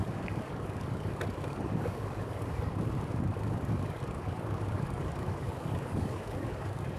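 Wind buffeting a phone's microphone while riding a bicycle downhill on a paved bike path: a steady low rumble, with one sharp click just under one and a half seconds in.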